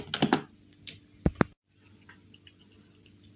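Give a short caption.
Hard plastic toy dollhouse pieces clicking and clattering as they are handled and snapped together, a string of irregular clicks and knocks broken by short pauses.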